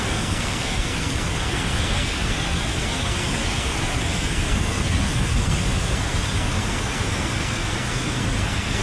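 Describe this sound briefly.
Heavy rainstorm.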